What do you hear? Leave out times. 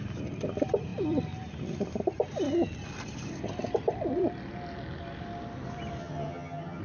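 Pigeons cooing low and pulsing at the nest pots, with scattered clicks and rustles.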